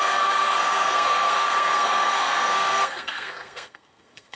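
Electric heat gun blowing on its lowest setting, a steady rush of air with a whine. It stops abruptly about three seconds in, followed by a few faint clicks.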